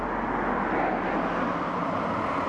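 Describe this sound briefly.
Road traffic: cars on a town street, a steady rush of engine and tyre noise.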